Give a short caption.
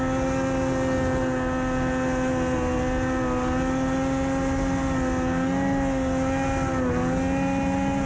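Snowmobile engine running hard at high revs under way.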